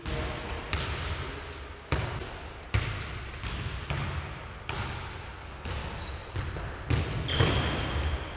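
A basketball bouncing and being dribbled on a hardwood gym floor, irregular sharp thuds that ring on in a large echoing hall. There are several brief high sneaker squeaks on the wood.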